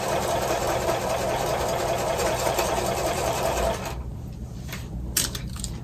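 Sewing machine stitching steadily, stopping abruptly about four seconds in; a few sharp clicks follow near the end.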